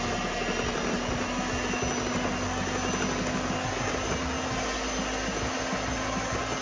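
Electric mixer running steadily, beating mashed overripe bananas into creamed butter and sugar for banana bread batter.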